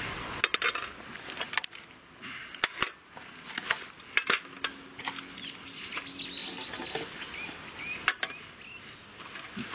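Aluminium mess tin and camp cooking gear being handled: scattered light clicks, knocks and clinks as the lid comes off and items are taken out and set on the stove. A small bird chirps a few times about the middle.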